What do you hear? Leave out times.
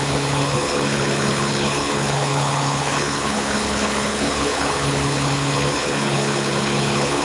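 Milling head of a Parpas THS100X machining centre (TMT50 head) cutting a pocket into a metal block.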